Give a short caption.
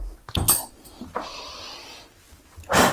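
Several dull knocks and thumps of things being handled at a sewing table.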